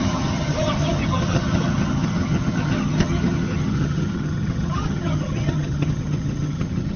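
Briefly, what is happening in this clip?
Trials motorcycle engine idling.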